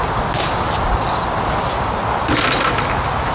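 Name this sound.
basketball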